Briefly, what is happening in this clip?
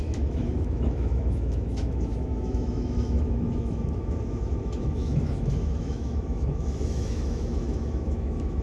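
Steady rumble of a passenger train running on the rails, heard from inside the carriage, with a faint steady whine from the running gear.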